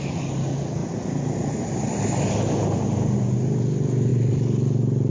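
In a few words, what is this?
vehicle engine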